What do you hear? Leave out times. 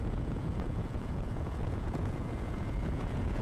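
Loud, steady wind rush over the microphone of a motorcycle at riding speed, with engine and road noise mixed in underneath.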